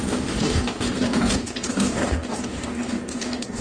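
Coolant siphoning out of the overflow reservoir through a hose and trickling into a drip pan, an uneven patter of small splashes.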